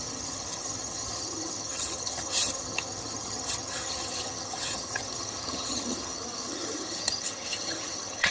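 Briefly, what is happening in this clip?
Insects chirring in a steady, high-pitched drone.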